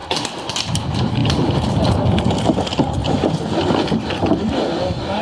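Footsteps of a person running, then stepping up wooden stairs: a quick, uneven run of knocks and thuds over the rumble of movement, with short sharp clicks scattered through.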